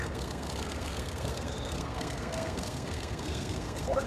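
Steady outdoor street noise, with faint voices murmuring in the background.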